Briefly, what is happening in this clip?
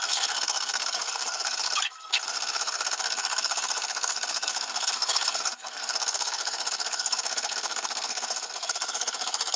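Hand piercing saw cutting brass, its fine blade rasping in fast, continuous strokes. The rasp is broken by several brief pauses.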